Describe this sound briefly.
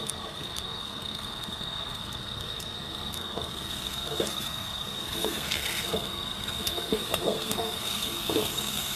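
Silicone spatula stirring and pressing thick choux paste in a saucepan, with irregular soft scrapes and knocks against the pot, over a faint steady sizzle as the dough is cooked on low heat to dry it out. A thin steady high whine runs under it.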